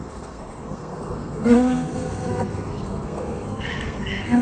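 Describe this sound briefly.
Honeybees buzzing around open hives.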